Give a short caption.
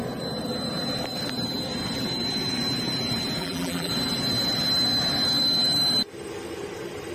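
Aircraft engine running: a loud, steady rushing noise with a high steady whine that grows louder.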